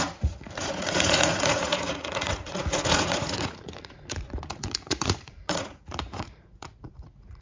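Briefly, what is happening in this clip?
Clear plastic bag of small Lego bricks being cut open with scissors and crinkled in the hands, in irregular crackling spells.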